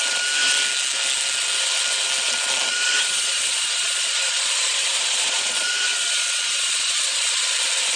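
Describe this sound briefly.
Homemade mini lathe driven by an electric drill, running with a steady high motor whine while a hand chisel scrapes the spinning horn blank during rough shaping.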